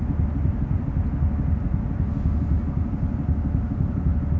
Gamle Oslo, Norway - On the pier, close to the opera.
Walking on the pier close to the Oslo opera recording. The ferry going to Denmark on the other side of the harbour. Recording in a water dripping cave underneath the pier.
Recorded with a Zoom H4n.
30 August 2011, 13:00